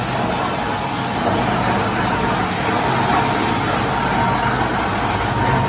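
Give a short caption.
Double-shaft shredder running under load, its two cutter shafts tearing through leather waste and old clothes.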